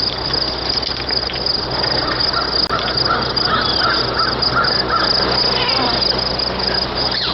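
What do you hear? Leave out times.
Crows cawing on and off, with other birds calling, over a steady outdoor background hiss.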